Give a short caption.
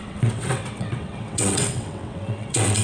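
Battery spot welder firing, a sharp snap with each pulse, five in all and irregularly spaced, with a low steady hum underneath. Each snap is a weld fixing a nickel strip to the 18650 lithium-ion cells, joining the groups in series for a 3S2P pack.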